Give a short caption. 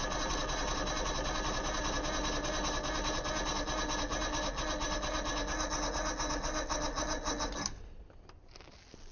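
Electric starter cranking an old Johnson 90 hp V4 two-stroke outboard: a click.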